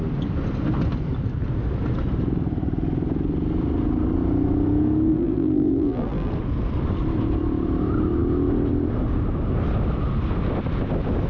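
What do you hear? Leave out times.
Motor vehicle engine pulling away.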